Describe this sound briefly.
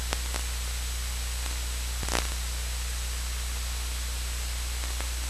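Steady low electrical hum with hiss and no other soundtrack, broken by a few faint clicks.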